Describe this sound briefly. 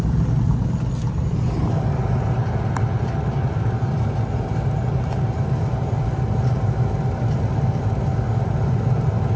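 2000 Bard 3-ton wall-hung heat pump running steadily in cool mode: a steady low compressor and fan hum.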